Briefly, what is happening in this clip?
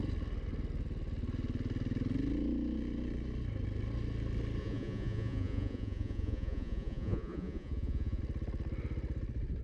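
Dirt bike engine running as the bike is ridden.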